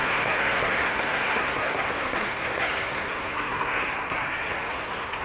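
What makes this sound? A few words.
applause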